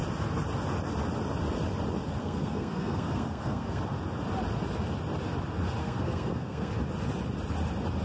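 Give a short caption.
Freight cars rolling past below: a steady rumble of steel wheels on the rails.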